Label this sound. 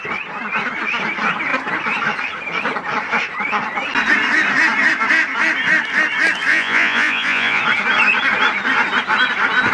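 duck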